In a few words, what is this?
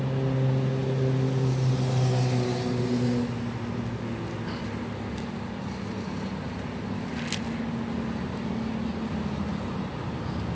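engine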